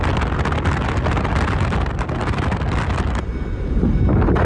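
Camper van on the move, heard from inside the cab: steady road and engine rumble with wind noise on the microphone. The noise changes abruptly a little over three seconds in, and a loud low gust of wind buffets the microphone about four seconds in.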